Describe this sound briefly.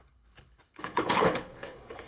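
Handling noise from 3D-printed plastic parts being fitted onto a 3D printer's frame: plastic rubbing and scraping against plastic and metal, with many short sharp clicks.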